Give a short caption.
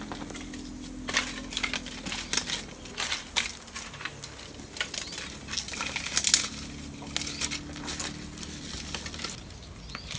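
Dry branches and twigs snapping and cracking irregularly as they are broken up by hand for firewood, with several louder sharp snaps.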